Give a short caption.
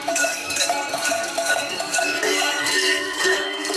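Many large cowbells clanging together without pause, worn by masked carnival figures walking in procession.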